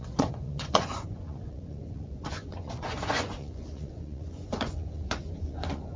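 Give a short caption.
A boulderer climbing a steep overhang: short forceful breaths as he pulls through moves, with sharp taps and scuffs of hands and climbing shoes on the rock between them. Under it all is a low steady rumble.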